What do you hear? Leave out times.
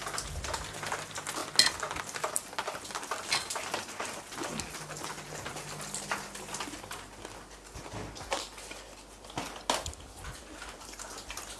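Spoon and fork clinking and scraping on a plate while eating, with rain falling and a low steady hum underneath.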